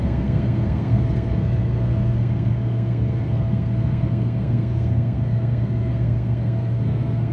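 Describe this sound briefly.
Boeing 787-9 cabin during the initial climb after takeoff.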